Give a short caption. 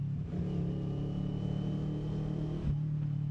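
CFMoto 400NK motorcycle's parallel-twin engine accelerating through the gears.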